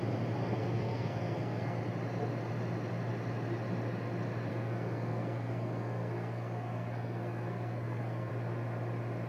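A ferry's engines running with a steady low drone and hum, heard from on board while the boat is backed into its dock.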